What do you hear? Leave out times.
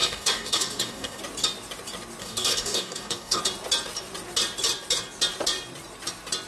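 Wire whisk beating a warm emulsified butter sauce in a stainless steel saucepan, in quick runs of metal clicks and scrapes against the pan with brief pauses between them. Clarified butter is being whisked in to build the emulsion.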